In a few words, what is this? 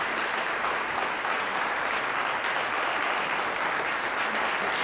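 applause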